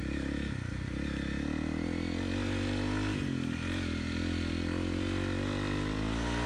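Honda CRF250 Rally's single-cylinder four-stroke engine, fitted with an FMF PowerCore 4 exhaust, pulling up a dirt hill in first gear. The revs sag about halfway through, climb again and drop near the end.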